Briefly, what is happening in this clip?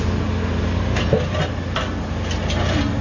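Bobcat skid steer's diesel engine running steadily while it carries and places boulders in its grapple attachment, with a few sharp knocks of rock and steel.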